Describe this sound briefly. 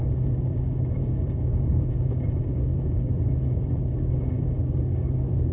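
A steady low hum, with a few faint small clicks of tweezers and a screwdriver on a brass clock movement plate.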